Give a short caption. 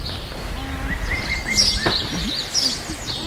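Several wild birds singing and calling, with many short chirps and whistles throughout, over a low outdoor rumble. Occasional rustles and knocks come from camping gear being handled close by.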